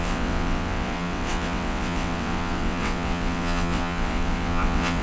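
Marker pen drawing on a whiteboard: faint, scattered ticks and taps of the tip on the board, with a brief squeak near the end.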